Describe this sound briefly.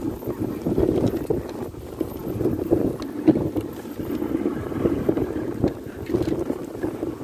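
Dog sled running over snow: a steady rushing scrape of the runners that swells and fades, with a few sharp knocks and wind on the microphone.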